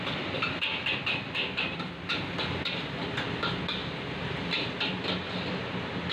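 Metal ladle and spatula clanking and scraping against a wok as fried noodles are tossed, several uneven strikes a second over a steady rushing background.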